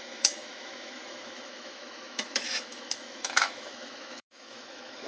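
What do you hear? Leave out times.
Kitchen scissors snipping boiled pork skin and clinking against a stainless steel pan.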